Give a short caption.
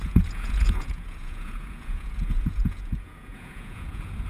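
A 2011 Specialized Big Hit downhill mountain bike running fast over a rocky gravel track, heard from a helmet-mounted camera: a steady rush of wind and tyre noise broken by frequent low thumps and rattles as the wheels hit rocks.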